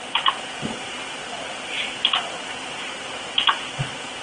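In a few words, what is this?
computer mouse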